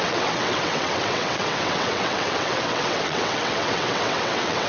stream, Bridge
Zoom H2n MS +XY